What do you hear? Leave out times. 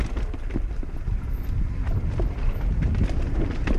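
Mountain bike riding down a rough trail, with wind rumbling on the GoPro's microphone.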